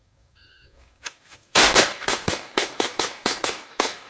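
Shot timer beep, then a rapid string of about ten pistol shots from a Glock 44 .22 LR, fired at an uneven pace over about two seconds.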